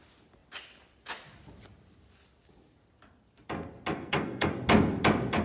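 Loose steel door of a 1950 Ford F-1 pickup knocking and rattling as it is shaken, a couple of single knocks and then a quick run of about four to five knocks a second. The play in the door is worn, loose hinges: a floppy door.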